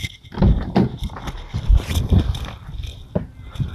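A BMW E46 sedan's driver door being unlatched and opened: two sharp clicks about half a second and a second in, followed by scattered light knocks and rustling as someone climbs out.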